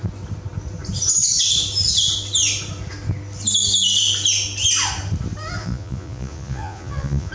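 Baby macaque screaming in high, shrill squeals that fall steeply in pitch, in three bouts: one starting about a second in, a longer one around the middle, and a short one near the end. These are the cries of a frightened baby monkey.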